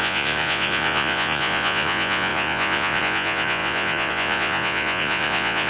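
ASMI (Advanced Spinal Mobilisation Instrument) handpiece running against the back: a steady, rapid mechanical buzz of fast repeated impulses with a steady high tone.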